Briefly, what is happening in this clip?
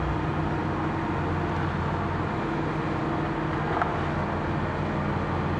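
Diesel engines of Hitachi demolition excavators, a ZX350-3 high-reach machine and a ZX225USR, running steadily under hydraulic work, the engine note shifting a few times as the long boom moves. A few short knocks of debris.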